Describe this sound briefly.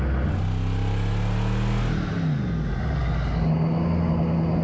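Off-road 4x4 engines running hard under load in a rope tug of war, their revs rising and falling in steps, while spinning wheels churn the grass.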